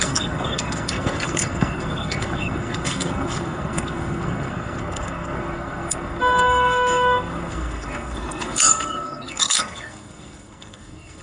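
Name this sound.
line cart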